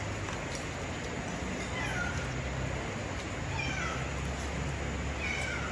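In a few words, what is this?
cat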